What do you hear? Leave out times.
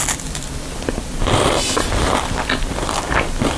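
Biting and chewing a Fazer Geisha chocolate-covered wafer.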